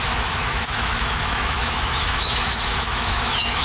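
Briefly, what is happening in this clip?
Steady rain falling.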